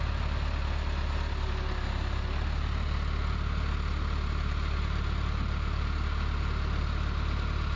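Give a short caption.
Truck's diesel engine idling steadily, with a deep, even low hum.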